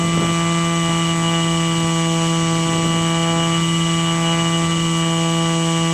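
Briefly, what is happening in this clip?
A paramotor's motor and propeller running as a steady, pitched hum.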